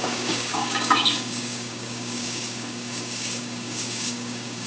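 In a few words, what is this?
razor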